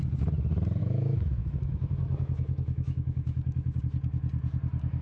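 Quad (ATV) engine idling with a steady pulsing note, revving up briefly about a second in and dropping back to idle.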